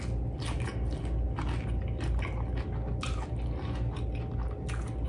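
Close-miked chewing of a mouthful of smash burger: irregular wet mouth clicks and crunchy snaps as she bites and chews.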